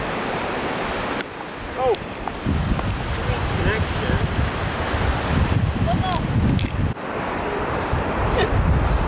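Wind buffeting the microphone, a steady rushing noise with heavy rumbling gusts in the middle and again near the end, faint distant voices under it.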